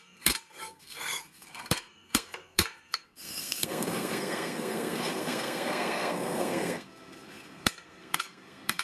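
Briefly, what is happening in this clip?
Metal parts being worked by hand.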